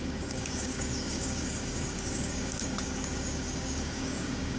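A few faint, sharp clicks of laptop keys being pressed, the clearest about three seconds in, over a steady low hum, with a faint high-pitched warbling squeak for a few seconds.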